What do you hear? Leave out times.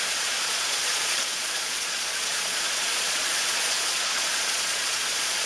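Steady downpour of rain, a loud, dense, even hiss that does not let up.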